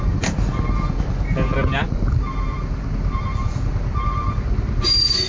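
Steady low rumble inside a truck cab, with a short soft beep repeating about once a second. Near the end comes a loud hiss with a high squeal in it.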